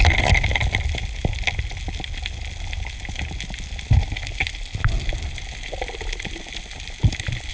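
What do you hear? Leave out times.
Underwater sound picked up by a camera in its housing on a reef at night: a low wash of water with scattered small clicks and crackles.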